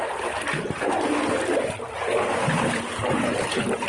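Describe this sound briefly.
River water churning and sloshing, loud and continuous, as it is stirred up in the search for shrimp and small fish.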